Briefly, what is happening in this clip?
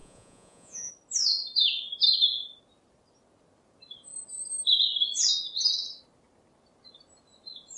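European robin singing.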